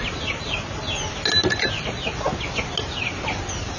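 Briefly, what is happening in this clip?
Chickens clucking now and then in the background.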